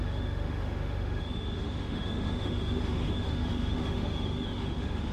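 Cabin noise of a CH-53 heavy-lift helicopter in flight: a steady din of engines and rotor, with a fast low pulsing underneath and a steady high whine over it.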